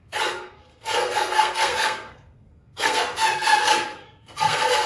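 Rhythmic rasping strokes: four in a row, the first short and the rest each about a second long, with short gaps between them.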